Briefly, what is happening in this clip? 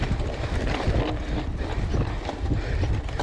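Mountain bike ridden fast on dirt singletrack: a steady rush of wind on the microphone, with the tyres running on the dirt and a constant patter of small rattles and clicks from the bike over the rough trail.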